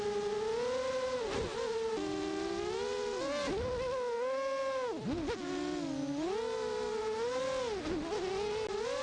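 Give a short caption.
Sunnysky brushless motors and propellers of an FPV racing quadcopter, heard from its onboard camera: a steady, loud whine whose pitch rises and falls with the throttle.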